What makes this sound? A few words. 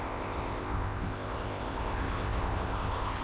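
wind and traffic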